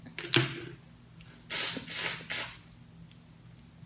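Fingers picking at a cooked Dungeness crab's body shell and innards: a sharp crack about half a second in, then three short wet, hissing bursts around the two-second mark.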